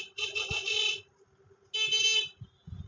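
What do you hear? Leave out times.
A horn honking loudly in seven short blasts, mostly in pairs, each one a steady, flat pitch that starts and stops abruptly.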